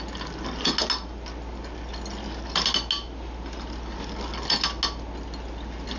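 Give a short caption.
Clockwork motor of a vintage Marx 'Old Jalopy' tin wind-up toy car running after being wound.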